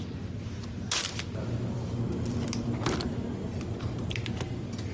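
Plastic food packaging clicking and crackling as it is handled, a few sharp clicks spread over several seconds, over a steady low hum of supermarket refrigerated display cases.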